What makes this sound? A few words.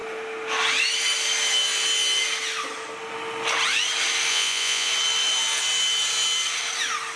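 power tool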